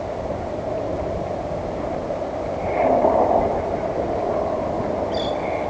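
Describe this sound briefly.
Steady hum of road traffic crossing the concrete causeway bridge.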